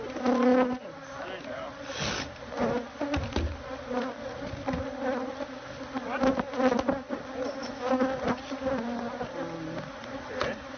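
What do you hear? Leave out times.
A colony of Africanized honey bees buzzing steadily, many bees in flight close around.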